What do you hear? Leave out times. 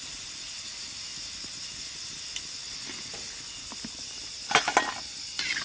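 Oil sizzling steadily in an iron kadai as pieces of gaja deep-fry. A steel skimmer clinks and scrapes against the kadai and a steel bowl in a few short clusters as the fried pieces are lifted out.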